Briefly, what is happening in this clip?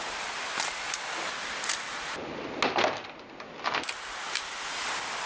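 Steady rushing outdoor noise of wind and surf on a beach, with scattered sharp clicks and knocks from handling things in the sand.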